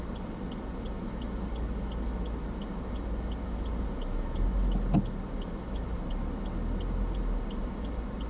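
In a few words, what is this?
car interior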